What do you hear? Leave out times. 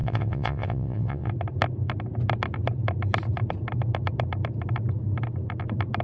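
Low engine and road rumble inside a car's cabin as it drives slowly.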